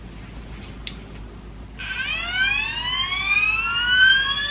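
GHD Duet Style hot-air straightener's fan motor starting up: a whine that rises steadily in pitch from about halfway through, then climbs again sharply near the end as it spins up to speed.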